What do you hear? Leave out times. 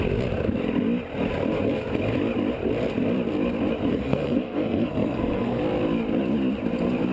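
Dirt bike engine running under load on a rough trail, its pitch rising and falling as the rider works the throttle.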